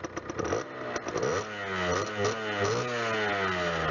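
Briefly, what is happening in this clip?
Two-stroke crossmoped engine, with its exhaust restrictor plug pulled, idling and revved in a series of quick blips, each rising in pitch and falling back to idle.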